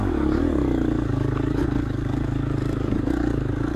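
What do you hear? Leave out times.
Dirt bike engine running under changing throttle, its note swelling and easing.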